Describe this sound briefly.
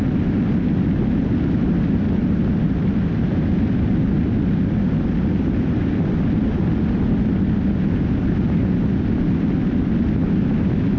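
Steady rush of wind and road noise from a motorcycle cruising at highway speed, picked up by a camera mounted low on the bike's side so that wind on the microphone dominates. It is loud and unbroken, with a deep rumble and no changes in pace.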